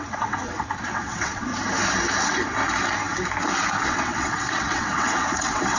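Footsteps crunching through dry leaf litter and twigs while walking, an irregular run of crackles with a couple of sharper snaps midway and near the end.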